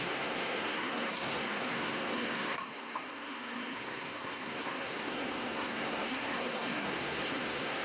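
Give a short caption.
A steady, even hiss-like whir at about the level of speech.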